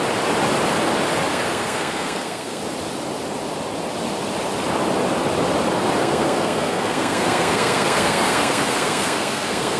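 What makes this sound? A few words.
ocean waves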